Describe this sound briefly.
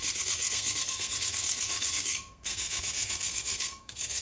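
Hand file rasping on a steel bracket in quick back-and-forth strokes.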